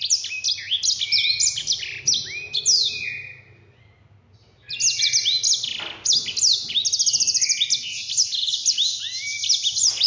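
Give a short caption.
Caged grey singing finch (sanger) singing.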